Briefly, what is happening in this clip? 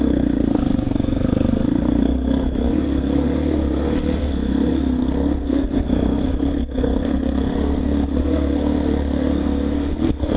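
Enduro dirt bike's engine running under the rider's throttle, the revs changing now and then, with frequent clatter and knocks from the bike over a rough dirt trail.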